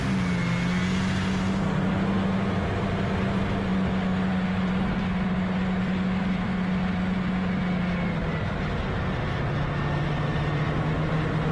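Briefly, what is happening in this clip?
Scorpion snowmobile's two-stroke engine running under way, heard from the rider's seat.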